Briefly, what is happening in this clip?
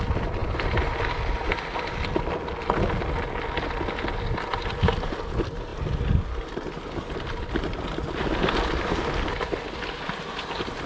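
Wind rumbling on the microphone of a camera riding on a bicycle along a gravel road, with the hiss of tyres rolling on gravel.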